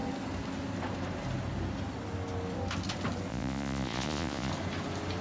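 Large Caterpillar crawler excavator at work: its diesel engine and hydraulics run steadily, with a few sharp clanks and crunches of rock and soil in the bucket, about two and a half seconds in and again a second later.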